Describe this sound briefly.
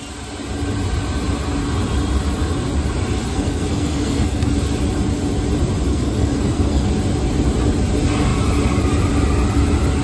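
Laser tube cutting machine running with a steady low hum and hiss.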